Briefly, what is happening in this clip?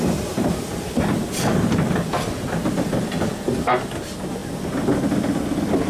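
Class 50 steam locomotive 50 3616-5 moving slowly, its running gear knocking now and then.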